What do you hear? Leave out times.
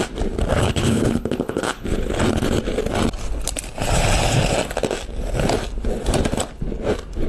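Ice being bitten and chewed close to the microphone: a dense, loud run of crisp crunches and crackles.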